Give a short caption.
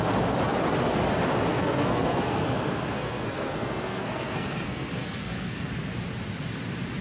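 Small waves breaking and washing onto a sandy beach, with wind rumbling on the microphone.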